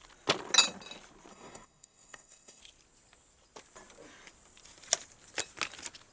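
Scattered sharp clinks of small hard objects. The loudest comes about half a second in, with a brief ring, and a few more follow near the end.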